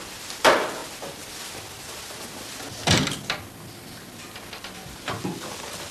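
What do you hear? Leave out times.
Scattered knocks and clunks of a person moving about a dark house, a door being handled.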